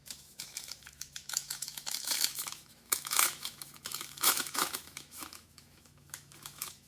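A foil trading-card pack, a Panini Mosaic football pack, being torn open and its wrapper crinkled in the hands: a run of crinkling rips that is loudest midway, then dies down to a few light rustles near the end.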